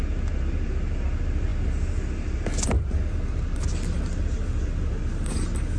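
Steady low rumble of a double-decker bus, engine and road noise heard from inside on the upper deck, with a single sharp knock about two and a half seconds in.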